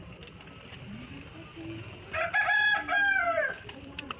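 A rooster crowing once, about one and a half seconds long, starting about halfway through and falling in pitch at the end.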